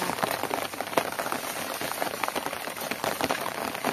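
Rain pattering steadily, a dense patter of many small drops.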